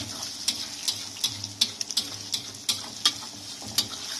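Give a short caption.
Eggs with chopped onion frying in a large iron wok.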